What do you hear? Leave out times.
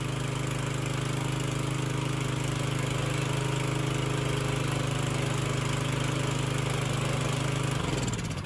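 Troy-Bilt 28-inch self-propelled lawn mower's gas engine running steadily on its first run after assembly.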